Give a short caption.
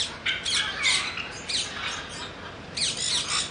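Parrots squawking in a cage.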